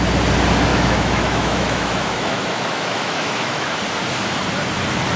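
Steady rushing noise of wind and ocean surf at the beach, with a low hum that fades out about two seconds in.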